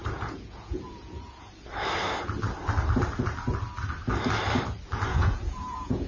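A dog breathing and snuffling close to the microphone, with irregular scuffling and bumping noises.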